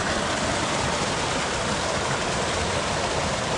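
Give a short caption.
Steady rush of flowing water from a volcanically heated river.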